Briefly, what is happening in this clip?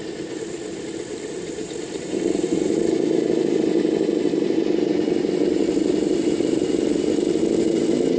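SENSE Innovations ESS-One+ sound module in an Axial SCX10 RC crawler playing a simulated engine.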